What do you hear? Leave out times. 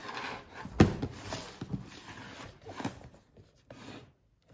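Hands handling a cardboard shoebox on a wooden table, sliding and scraping it, with several knocks.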